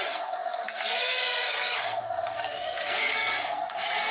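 Small electric motors and gearboxes of a toy RC excavator and RC bulldozer whining in short spells, each rising in pitch, holding, then falling as a control is worked, over a steady high hum.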